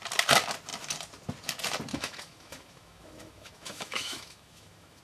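Foil Pokémon booster-pack wrapper crinkling as the trading cards are pulled out and handled, in short irregular rustles that are busiest in the first two seconds, with a smaller flurry about four seconds in.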